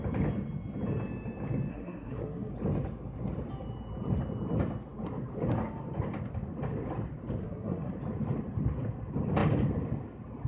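Ride noise inside a moving public transport vehicle: a steady low rumble with scattered rattles and knocks, the sharpest about nine and a half seconds in.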